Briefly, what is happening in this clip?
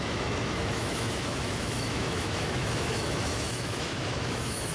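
A long freight train of autorack cars rolling past close by: steady rumble and rattle of steel wheels on the rails.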